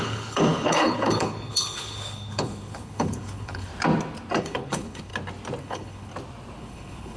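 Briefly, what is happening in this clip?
Ratchet wrench clicking as nuts are run on at the rear axle hub behind a drum brake. Scattered clicks and metal clinks come first.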